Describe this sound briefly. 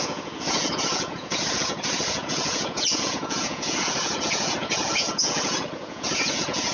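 Compressed-air paint spray gun spraying, a steady hiss broken by many short gaps.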